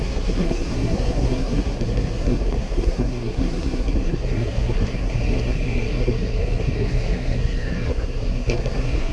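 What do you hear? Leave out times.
Motorcycle engine running under way with wind noise.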